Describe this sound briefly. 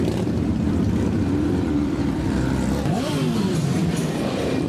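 Several sport-bike engines running and revving as the motorcycles ride slowly past.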